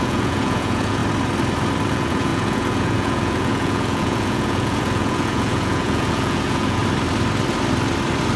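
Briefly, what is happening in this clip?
Vintage Sears garden tractors' small engines running steadily as the tractors drive past one after another.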